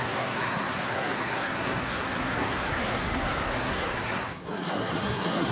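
Mountain stream rushing over rocks and small cascades: a steady hiss of running water that dips briefly near the end.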